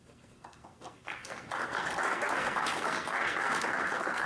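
A small group applauding a welcome: a few scattered claps at first, then steady clapping that builds about a second in and keeps going.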